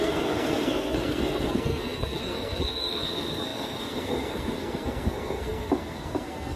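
London Northwestern Railway Class 350 Desiro electric multiple unit passing close by: a steady rumble of wheels on the rails with a high electric whine that swells about two and a half seconds in, and a few sharp clicks near the end.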